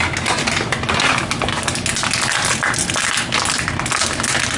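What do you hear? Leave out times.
Plastic packaging crinkling in the hands as HP 67 setup ink cartridges are unwrapped, in dense, irregular crackles.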